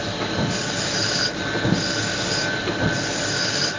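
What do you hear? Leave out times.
Tool and cutter grinder running with a freshly fitted grinding wheel being dressed.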